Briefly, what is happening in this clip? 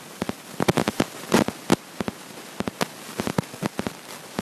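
Underwater crackling and popping picked up by a submerged iPhone's microphone: irregular sharp clicks over a steady hiss.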